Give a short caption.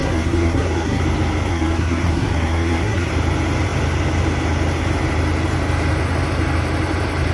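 Diesel engines of a combine harvester and tractor running steadily in the field, a continuous low mechanical hum with no breaks.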